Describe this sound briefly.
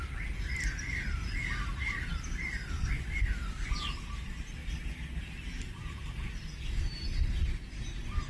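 Birds chirping and calling.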